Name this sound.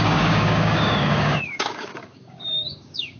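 bus engine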